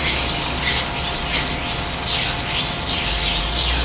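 Hands rubbing a salt scrub over another person's skin: a soft, scratchy swishing that rises and falls with each repeated stroke of the massage.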